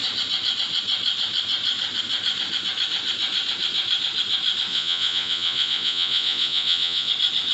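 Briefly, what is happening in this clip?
Model steam locomotive's sound decoder chuffing.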